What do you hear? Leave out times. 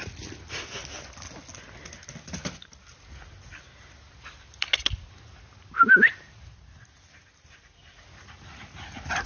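Galgo Español's paws drumming on the grass lawn as she gallops past, a soft uneven patter that comes and goes.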